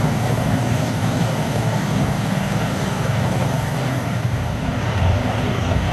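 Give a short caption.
Large diesel truck engine idling: a steady low rumble with a hiss over it.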